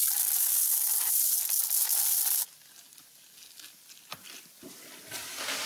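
Toilet flushing, a steady rush of water that cuts off abruptly about two and a half seconds in; after a quieter stretch with a couple of sharp clicks, the rush of flushing water comes back for the last second or so.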